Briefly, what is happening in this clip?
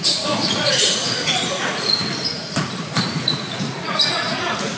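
A basketball bouncing on a hardwood gym court during a game, with players and spectators talking and calling out in a large, echoing hall.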